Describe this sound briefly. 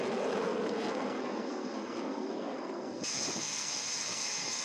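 A fighter jet passing low overhead.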